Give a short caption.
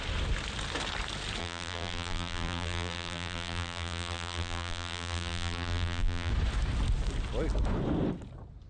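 Pickup truck driving across a grass field, with heavy wind rushing over the microphone along with tyre and engine noise.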